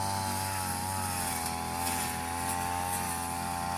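Backpack brush cutter's engine running steadily at cutting speed as it mows long grass, its pitch wavering slightly.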